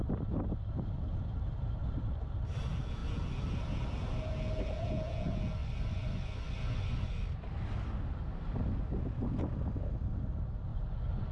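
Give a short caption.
Wind rumbling on the microphone of a GoPro Hero 12 carried on a moving road bike, with a few short knocks.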